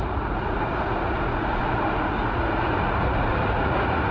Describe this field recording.
In der U-Bahn station Rüttenscheider Stern. Der Klang einer ein- und ausfahrenden U-Bahn auf beiden Gleisseiten. In the subway station Rüttenscheider Stern. The sound of subways driving in and out the station on both sides of the tracks. Projekt - Stadtklang//: Hörorte - topographic field recordings and social ambiences